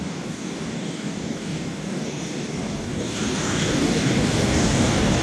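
Ocean surf breaking and washing up the beach, with wind on the microphone; the rush of water grows louder about three and a half seconds in as a wave runs up the sand.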